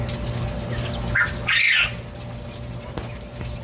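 Coturnix quail calling from the hutch: a short note about one and a half seconds in, followed at once by a longer, louder call. A single sharp click comes about a second later.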